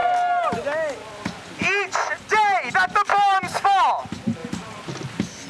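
A single voice shouting through a megaphone. It starts with a long held call that trails off, then gives short shouted phrases, and the words are not clear.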